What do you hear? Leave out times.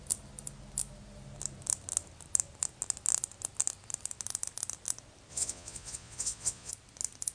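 Fingernails tapping and clicking on a plastic lip gloss tube, fast and irregular.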